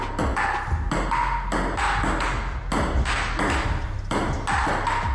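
Table tennis ball rallying back and forth, clicking off the table and the paddles at about three hits a second, each hit ringing briefly.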